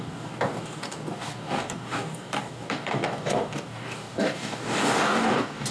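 Scattered light clicks and knocks from hands working on a MakerBot Replicator+ 3D printer while its power cord is plugged in. A longer swishing noise comes near the end.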